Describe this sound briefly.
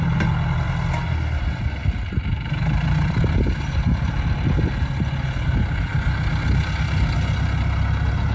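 Fortschritt ZT 323 tractor's six-cylinder diesel engine running steadily under the load of ploughing, a continuous low drone, with a few short knocks.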